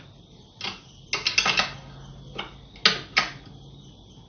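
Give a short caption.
Irregular clicks, taps and knocks of wooden parts and metal tools being handled on a wooden workbench during hand assembly, with some sharper metallic clinks.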